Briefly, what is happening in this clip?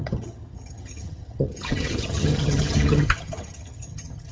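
A few light knocks on a plastic cutting board as cherry tomatoes and a kitchen knife are set down.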